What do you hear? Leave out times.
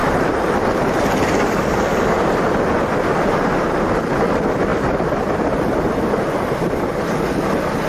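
Motorcycle engine running as the bike rides along at a steady pace, heavily mixed with wind buffeting the handlebar-mounted microphone.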